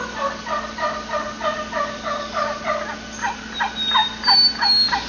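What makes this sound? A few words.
turkey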